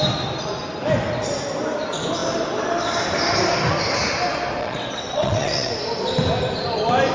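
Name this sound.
basketball game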